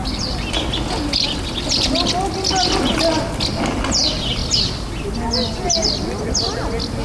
Meljska cesta, Maribor, Slovenia - corners for one minute
one minute for this corner: Meljska cesta 86
20 August 2012, ~20:00